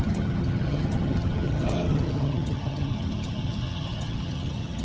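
Motorhome driving slowly, heard inside the cab: a steady low engine and road drone.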